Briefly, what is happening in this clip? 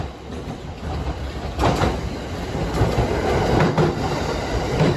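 Limited express electric train running past a station platform.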